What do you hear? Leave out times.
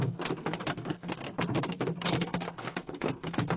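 Hail and rain pelting a car's windshield and roof, heard from inside the car.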